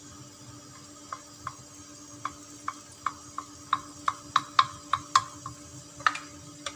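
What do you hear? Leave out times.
Beaten egg cooking in a hot oiled non-stick frying pan while a wooden spatula spreads it.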